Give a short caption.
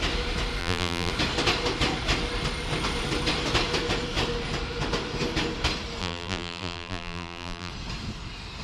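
An MTA 7 train of R188 subway cars departing along an elevated steel track and accelerating away.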